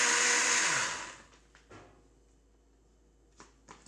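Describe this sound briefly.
Countertop blender running steadily, blending soaked oats and water into oat milk.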